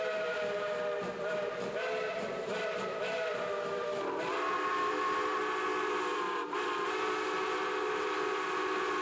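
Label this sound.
steam whistle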